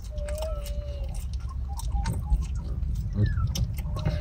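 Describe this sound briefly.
Close-up chewing of a chicken and bacon club sandwich: many small, wet mouth clicks and crunches over a low steady hum.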